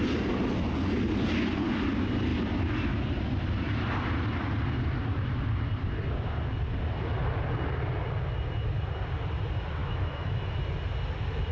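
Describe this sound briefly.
Twin GE90 jet engines of a KLM Boeing 777-200 on take-off: a heavy, steady rumble with a thin high whine over it, slowly fading.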